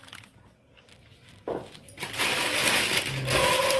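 A short knock, then a thin plastic biscuit-packet bag crinkling for about two seconds as it is handled around a mass of dough.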